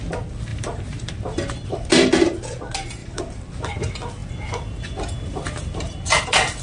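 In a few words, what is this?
metal pan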